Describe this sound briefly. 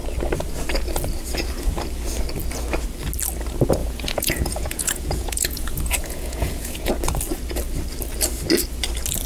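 Close-miked biting and chewing of a grilled chicken souvlaki wrapped in naan bread, with many short, sharp clicks and crackles from the mouth and food.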